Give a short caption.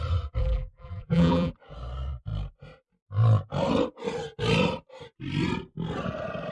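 Gorilla grunting.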